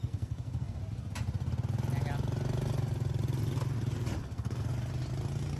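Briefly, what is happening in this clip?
A vehicle engine running steadily, a low hum throughout, with people talking over it.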